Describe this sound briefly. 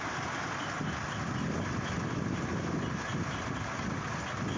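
Tractor-driven thresher running steadily with the tractor engine, its drum churning through the leafy crop plants being fed into the hopper.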